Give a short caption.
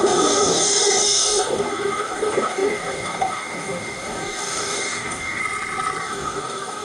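Underwater sound of scuba breathing through a regulator.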